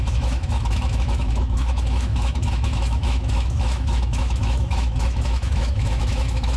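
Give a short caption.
Cammed, supercharged 427 cubic-inch LSX V8 running loud and steady at idle.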